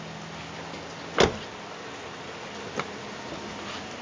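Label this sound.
charging connector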